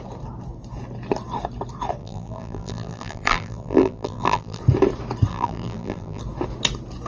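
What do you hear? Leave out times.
Close-up biting and chewing of dry, crunchy clay chunks: sharp, irregular crunches, some loud, between stretches of quieter grinding.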